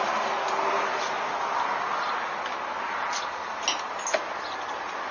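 Distant jet airliner engine noise, a broad rushing sound that slowly fades. About four seconds in, a tea glass clinks twice on its saucer.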